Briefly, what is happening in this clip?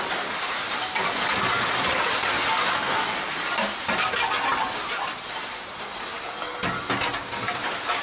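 Metal hardware and tools clinking and knocking again and again as table-saw parts are handled and fitted, over a steady hiss.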